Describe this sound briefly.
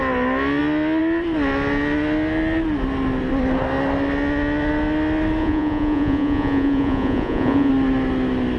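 Motorcycle engine ridden hard, revving up and dropping back again and again as the rider accelerates and shifts through the gears.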